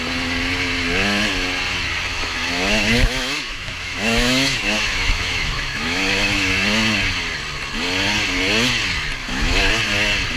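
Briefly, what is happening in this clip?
KTM 250 EXC two-stroke dirt-bike engine revving hard, its pitch climbing and dropping again and again as the throttle is worked through the gears, over steady wind rush on the microphone.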